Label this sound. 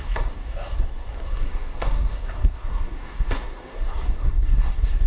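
tennis match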